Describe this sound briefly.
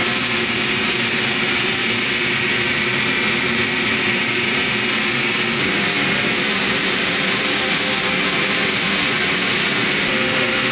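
Laser rust-cleaner ablating rust from a rusted steel saw blade: a steady high hiss over a constant low hum.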